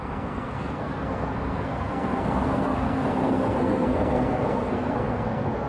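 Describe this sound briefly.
Outdoor road traffic noise.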